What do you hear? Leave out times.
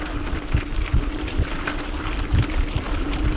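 Mountain bike rolling downhill over a loose gravel track: tyres crunching over stones and the bike rattling with constant small jolts, over a steady low hum.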